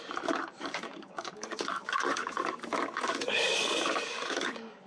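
Cardboard and plastic phone packaging being handled: a quick run of clicks and rustles, then a longer scraping slide from about three and a half seconds in.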